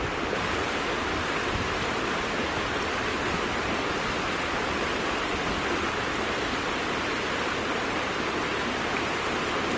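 Steady, even rush of flowing mountain river water.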